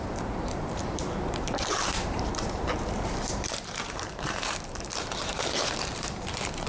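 Packaging on a cardboard product box being cut and torn open: scratchy rustling and crinkling, with two louder rips about one and a half and five and a half seconds in.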